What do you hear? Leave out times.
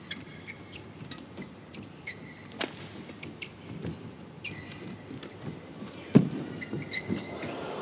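Badminton rally.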